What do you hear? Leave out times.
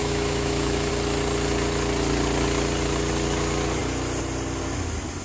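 Wood-Mizer LX55 portable band sawmill running loud and steady as its blade cuts a slab from a cypress log.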